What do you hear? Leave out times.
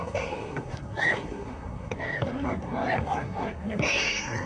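Several short, high-pitched calls and shouts from young voices without clear words.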